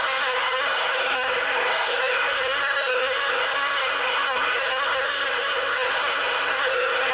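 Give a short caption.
Spindle motor of a home-made CNC machine starting up.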